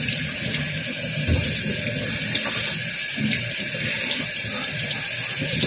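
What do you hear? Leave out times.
Tap water running steadily into a stainless steel sink. Over it, hands squeeze and swish soapy sponges in thick foam.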